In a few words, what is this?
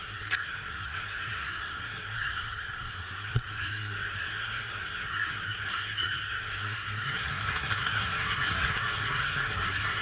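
snowmobile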